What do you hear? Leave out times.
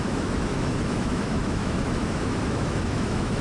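Large waterfall: a steady, unbroken rush of falling water, deepest and fullest in the low range.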